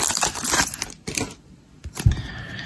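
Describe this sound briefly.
A trading-card pack's foil wrapper being torn open and crinkled by hand.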